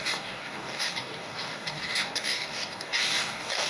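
Oracle cards being handled: light, scattered rustles and taps of cardstock, with a louder cluster of rustling near the end.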